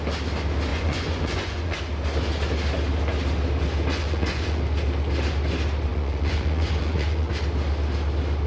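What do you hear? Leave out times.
CFR 060-DA (LDE2100) diesel-electric locomotive's Sulzer engine running with a steady low rumble.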